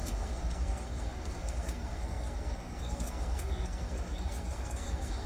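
Two prairie dogs gnawing and chewing raw supersweet corn, a run of small irregular crunching clicks as they bite kernels off the cob, over a low steady rumble.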